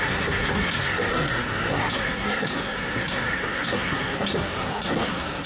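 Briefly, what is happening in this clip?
Standing steam locomotive giving off a steady, loud hiss of escaping steam. After a cut, a departing steam-hauled train rolls past with a rhythmic clicking that comes faster as it gathers speed.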